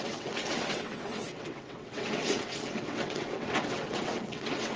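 Avalanche airbag fabric rustling and crinkling as it is handled, folded and rolled up by hand, in a run of irregular rustles.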